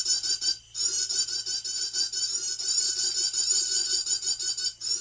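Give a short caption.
Bird-trapping lure call played through a loudspeaker.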